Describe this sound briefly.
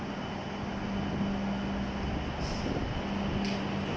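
W7 series Shinkansen trainset standing at the platform.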